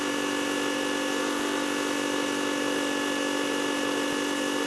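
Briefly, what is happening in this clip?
Unimat 1 mini lathe motor running at speed with a steady hum and whine while a sanding block is rubbed on the face of the spinning Delrin rod.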